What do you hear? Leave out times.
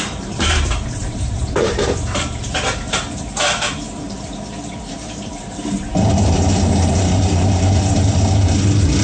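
Water hammer in a boiler room's hot-water piping: a series of sharp knocks and bangs in the pipes, scattered and in small clusters. The plumber suspects the kitchen faucet as the cause.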